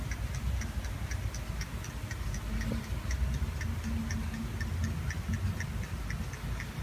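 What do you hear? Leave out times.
Vintage saw wall clock's movement ticking: faint, quick, even ticks.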